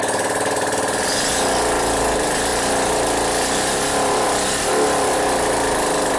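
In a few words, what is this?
motorcycle engine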